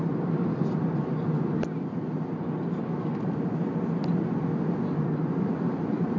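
Steady airliner cabin noise in flight: the even rushing of engines and airflow heard from a window seat, with a couple of short clicks.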